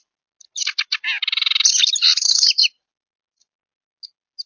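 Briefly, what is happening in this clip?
Young wren calling.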